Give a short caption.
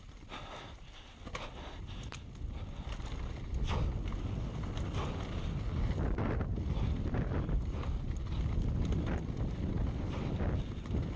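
Wind rushing over an action camera's microphone, with a Canyon Sender downhill mountain bike's tyres rolling over a rocky dirt trail and repeated knocks and rattles from the bike as it hits stones.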